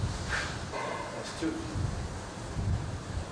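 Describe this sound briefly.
A man's forceful breaths while flexing hard in poses.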